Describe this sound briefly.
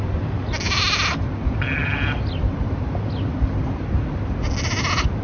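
Sheep bleating.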